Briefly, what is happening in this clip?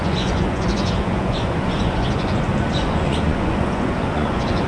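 Steady hum and rush of a hotel ventilation system.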